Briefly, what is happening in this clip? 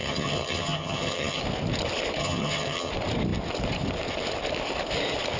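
A runner's footfalls through forest undergrowth, picked up by a chest-mounted GoPro HD Hero2.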